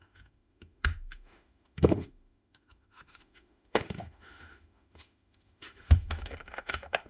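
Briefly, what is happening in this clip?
Irregular small clicks, taps and knocks of a Makita HR0870C hammer being put back together by hand, its housing parts and components handled and fitted.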